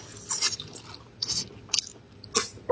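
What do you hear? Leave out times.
Chewing and lip-smacking on stewed beef rib meat: irregular wet smacks and mouth clicks, several in quick succession.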